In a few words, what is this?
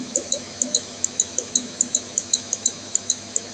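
computer mouse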